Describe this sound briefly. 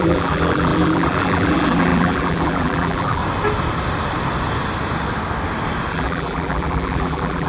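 Steady roar of a taxiing Boeing 737-800's jet engines, mixed with road traffic.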